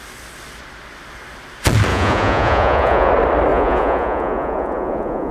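A 500 g homemade Italian cipolla ground salute (flash-powder firework) goes off with a single sharp blast about one and a half seconds in, followed by a long rumble that fades over about four seconds.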